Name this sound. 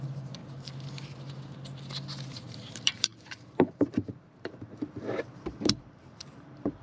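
brake pad sensor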